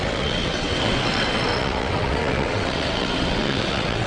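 Steady ice-rink ambience: skate blades gliding and scraping on the ice over the even hum of the arena.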